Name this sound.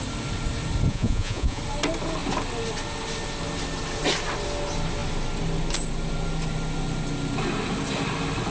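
vehicle engine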